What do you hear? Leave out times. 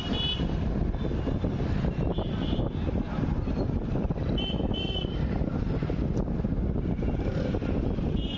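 Road traffic noise with a steady rumble, possibly wind on the microphone, and short, high-pitched vehicle horn toots, several times.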